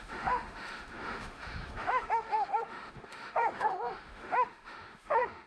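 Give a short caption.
Podenco hounds barking in quick, high yelps, in bursts of several with short gaps between them. They are baying a wild boar that they hold at bay.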